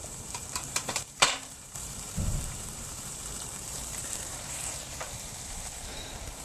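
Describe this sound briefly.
Lamb sizzling over glowing charcoal in a wire grill basket: a steady high hiss with scattered crackles and pops of fat.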